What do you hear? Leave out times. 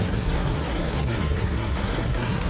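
Space Shuttle Main Engine, a liquid-hydrogen and liquid-oxygen rocket engine, firing steadily on a test stand. It makes a loud, continuous, deep exhaust noise with no change in level.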